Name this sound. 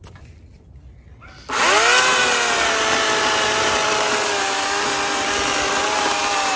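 electric chainsaw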